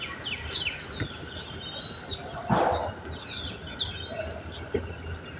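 Small birds chirping repeatedly in short, quick sweeping calls, with a short noise about two and a half seconds in.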